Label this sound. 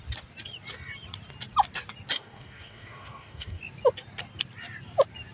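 francolin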